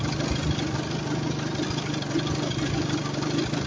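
Small boat outboard motor idling, a steady low hum with uneven thumps low down, as the boat creeps along.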